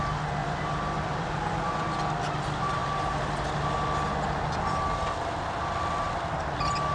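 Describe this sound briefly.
A heavy diesel earthmoving machine running.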